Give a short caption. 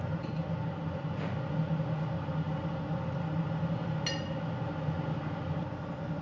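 Beef tongue sizzling faintly on a wire grill over a yakiniku table burner, under a steady mechanical hum.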